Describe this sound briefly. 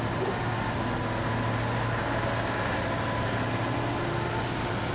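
Doosan DX225LCA crawler excavator's diesel engine running steadily under working load as it digs and loads dirt into a dump truck, with a constant low hum.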